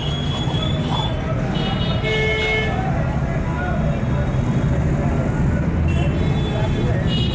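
Busy street noise: a steady low rumble of traffic with vehicle horns tooting several times, near the start, around the middle and at the end, and voices in the background.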